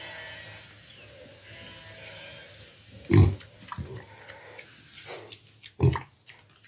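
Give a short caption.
A domestic pig grunting.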